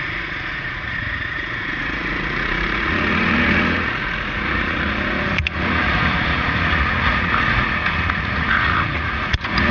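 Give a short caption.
Dirt bike engine running under way on a loose gravel track.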